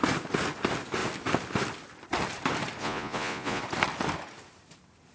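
Crinkling, crackling rustle of nylon camping gear being handled, a quick irregular run of sharp crackles that stops about four seconds in.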